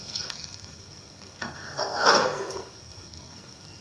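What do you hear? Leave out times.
Metal spoon scraping across a metal frying pan, stirring and pushing scrambled eggs as they set.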